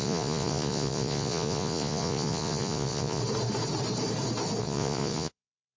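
Many hand drums played together in a dense, continuous group beat, cutting off suddenly about five and a half seconds in.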